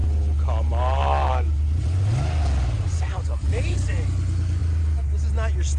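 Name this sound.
car engine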